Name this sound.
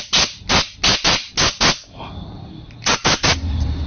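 spray can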